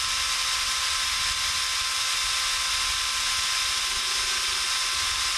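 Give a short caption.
Ryobi corded drill running steadily at speed, spinning a stropping wheel charged with buffing compound while a chisel edge is stropped against it.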